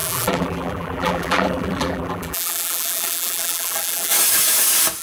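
Handheld plasma cutter cutting steel pipe: a loud, steady hiss of the arc and air starts about two seconds in and cuts off abruptly just before the end. Before it there is a quieter, uneven hiss with a couple of sharp clicks.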